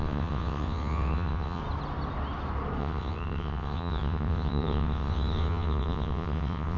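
Birds calling over a steady low rumble, with repeated arched whistles and quick rising chirps that come thickest in the middle of the clip.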